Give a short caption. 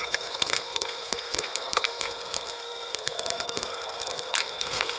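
Flexcut detail knife cutting basswood by hand.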